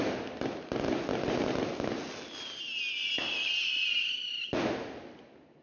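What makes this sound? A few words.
fireworks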